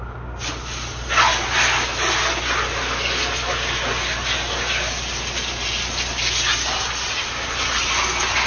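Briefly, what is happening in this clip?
Garden hose spray wand jetting water into a Vespa scooter's open engine bay, rinsing the engine and the plastic well around it.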